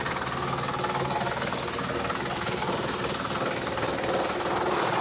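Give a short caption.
Drum wood chipper running with a steady machine hum.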